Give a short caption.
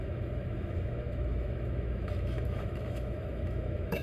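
Steady low hum throughout.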